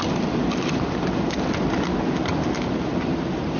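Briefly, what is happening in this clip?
Plastic cottage cheese tub and its snap-on lid being handled and pried open: scattered sharp clicks and crackles of plastic.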